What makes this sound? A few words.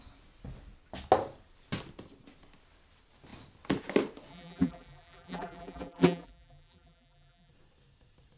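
dish handling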